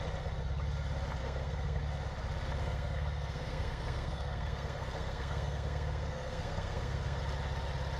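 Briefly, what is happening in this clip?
Side-by-side UTV engine idling steadily, close by.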